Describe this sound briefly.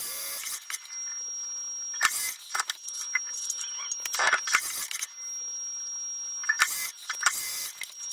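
Precision Matthews 1440TL metal lathe running during thread-cutting passes with a brazed carbide tool bit, a thin steady high whine underneath.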